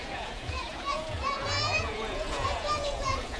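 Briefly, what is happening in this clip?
A group of children playing and chattering, many voices overlapping.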